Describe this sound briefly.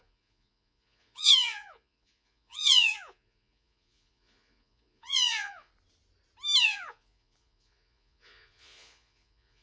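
A young kitten mewing over and over.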